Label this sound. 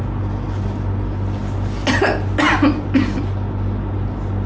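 cough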